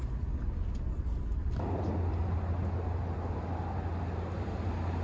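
Fifth-generation Toyota 4Runner's 4.0 L V6 running as the SUV drives slowly, a steady low hum. Tyre and road noise grows louder about one and a half seconds in.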